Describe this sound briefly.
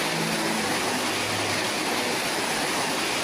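Fast river current rushing steadily over shallow riffles.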